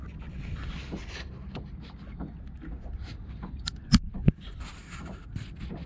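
Breeze rumbling on the microphone aboard a small anchored boat, with a few sharp clicks and knocks about two-thirds of the way through.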